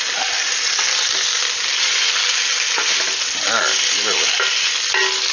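Thick top round steaks searing in hot oil in a multi-cooker's nonstick pan at about 425°F: a steady sizzle as the seared crust forms. A few sharp clicks of tongs against the pan as the steaks are flipped, the loudest about five seconds in with a brief ring.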